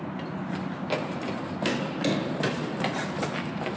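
Footsteps on a concrete floor: a run of short, sharp steps, about two to three a second, starting about a second in.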